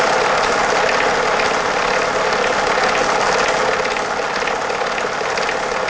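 Super 8 film projector running: a steady mechanical whirr with a rapid, even clatter of the film transport.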